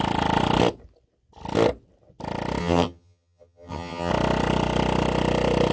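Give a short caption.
Pneumatic air chisel hammering through the outer layer of a rusted sheet-metal car rocker panel. It runs in stop-start bursts as the trigger is feathered.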